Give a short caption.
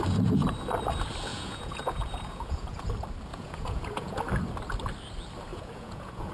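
Canoe paddling on calm flatwater: soft paddle strokes.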